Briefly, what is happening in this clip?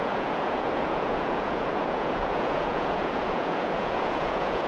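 Steady, even rush of surf breaking along the shore.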